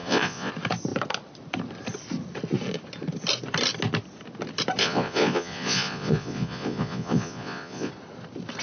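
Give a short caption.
White plastic glazing beads being handled and pressed into a window frame: irregular sharp clicks, taps and light rattles of plastic against the frame.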